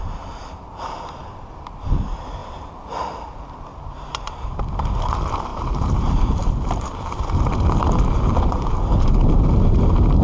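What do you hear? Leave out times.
Giant Reign mountain bike rolling fast down a loose, rocky dirt trail: a rough rumble and rattle of the tyres and bike over stones, mixed with wind on the microphone.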